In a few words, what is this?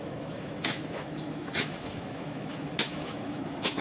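footsteps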